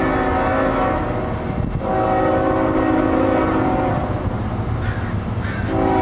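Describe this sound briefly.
Union Pacific freight locomotive's horn sounding a series of long blasts with a few short ones between, over the steady low rumble of the approaching diesel train.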